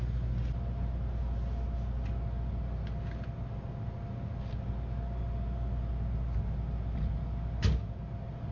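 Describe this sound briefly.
Steady low mechanical hum of commercial kitchen machinery.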